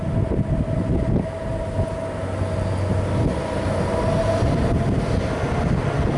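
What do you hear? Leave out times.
Two diesel-electric locomotives, QBX001 leading and EMD C502 behind it, working under power as they pull an empty wheat train out and approach. A dense engine rumble carries a steady whine over it.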